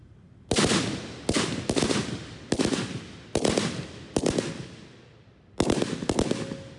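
Rifle shots from officers firing while lying on the ground: about eight sharp reports at uneven intervals, each followed by an echoing tail.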